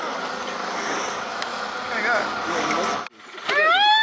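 A steady rushing background noise breaks off abruptly a little after three seconds. Near the end comes a loud, high-pitched animal call that rises in pitch.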